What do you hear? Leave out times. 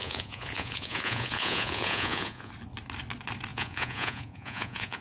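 Packaging of a jewellery order being handled and torn open.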